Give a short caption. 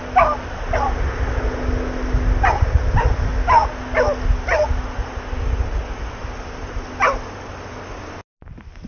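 Hunting hound yipping and whining eagerly in about seven short cries, each falling in pitch, over a steady low hum and rumble.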